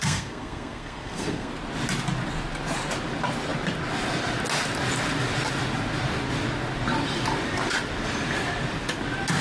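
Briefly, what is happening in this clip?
Plastic housing of a canister vacuum cleaner being handled and pressed back together. A handful of sharp plastic clicks and knocks.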